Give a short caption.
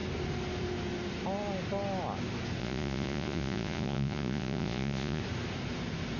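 Cabin sound of a 2007 New Flyer D40LFR diesel city bus under way.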